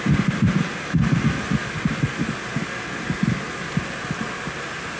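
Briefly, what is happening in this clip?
Handling noise from a handheld microphone being put down.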